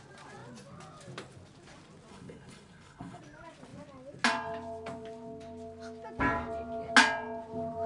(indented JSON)
{
  "title": "Tachiki Kannon Anyo-Ji - New Years Gongs at Tachiki Kannon",
  "date": "2019-01-27 16:00:00",
  "description": "Tachiki Kannon is a temple/shrine in the city of Otsu. The temple is located at the top of a hill reached by climbing hundreds of steep stone steps.\nEvery Sunday during the first month of the year the temple is open and active for bestowing new year's luck. By custom every person in the neighborhood is supposed to visit to the temple during this time.\nIn the main area worshippers line up to offer money and obeisances to an incense clouded shrine in which Shinto priests are wailing on an array of gongs, drums and chimes. It is hard to be in this area for more than a few minutes as the sound is nearly deafening.",
  "latitude": "34.92",
  "longitude": "135.91",
  "altitude": "239",
  "timezone": "GMT+1"
}